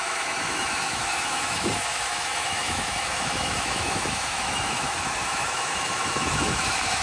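Chrysler 300 SRT8's 6.1-litre HEMI V8 idling steadily shortly after a cold start.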